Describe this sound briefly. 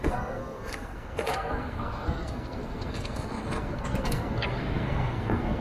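City street traffic: cars driving past with a low rumble that swells and fades.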